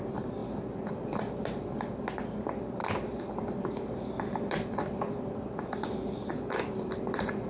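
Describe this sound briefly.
A ration pouch being picked at and torn open by hand, its packaging crackling in irregular sharp crinkles and clicks, over a faint steady hum.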